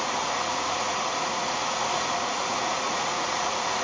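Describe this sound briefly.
Shopsmith combination woodworking machine running as a lathe, its motor and spindle giving a steady, unbroken whine.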